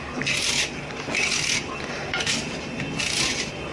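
Small kitchen knife cutting and scraping through a hand-held onion: quiet, crisp strokes about once a second, with one sharp click a little over two seconds in.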